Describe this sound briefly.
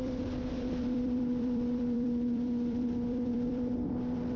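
Kawasaki ZX-10R's inline-four engine running steadily at highway cruising speed, heard from the rider's seat over wind rush.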